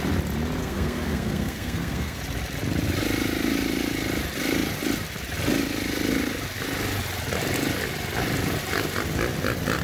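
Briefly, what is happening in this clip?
Dirt bike engine running under varying throttle, its revs rising and falling as it rides over rock and sand.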